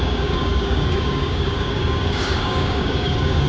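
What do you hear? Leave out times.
Steady low rumble of running machinery with a faint constant hum on top, unbroken throughout.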